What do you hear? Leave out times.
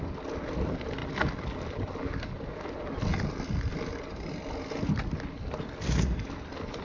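Mountain bike rolling down a dirt singletrack: tyre and wind noise on the microphone with the bike rattling over the ground and a few sharp knocks from bumps.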